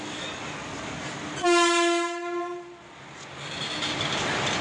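WAP-4 electric locomotive sounding its horn in one blast of about a second and a half, about one and a half seconds in. The running noise of the arriving train then grows louder as the locomotive draws alongside.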